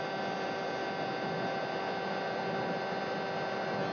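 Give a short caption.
Inside the passenger saloon of an NMBS/SNCB AM80 'Break' electric multiple unit: its ACEC electrical equipment gives a steady hum and whine of several fixed pitches over a low rumble.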